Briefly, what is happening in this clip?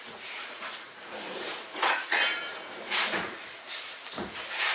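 Kitchen handling sounds: rustling carrot greens, scissors snipping off the tops, and light knocks on a wooden cutting board and worktop, with one sharper knock.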